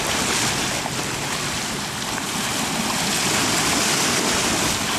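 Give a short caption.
Wind buffeting the microphone over the wash of choppy water, swelling and fading in gusts.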